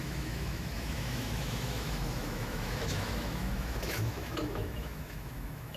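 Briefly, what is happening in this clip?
A steady low machine hum.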